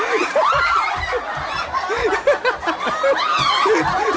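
People laughing in quick bursts of snickers and chuckles, with a few scattered knocks from a soft straw broom being swung at a cockroach on a wooden floor.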